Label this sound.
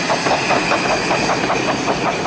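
steam train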